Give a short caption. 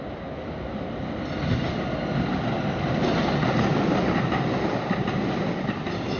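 DART Kinkisharyo light rail trains running on the tracks, their wheels rumbling and clicking over the rail joints. The sound grows louder.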